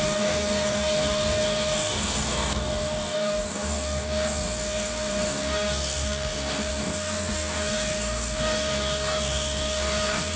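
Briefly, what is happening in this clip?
Homemade disc sander driven by an old cordless drill with a worn gearbox, running with a steady whine while a small wooden block is pressed against its abrasive disc, a rasping rub that swells and eases as the block is worked.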